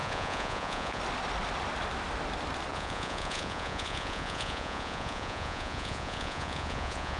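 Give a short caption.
Bicycle riding along a dirt trail.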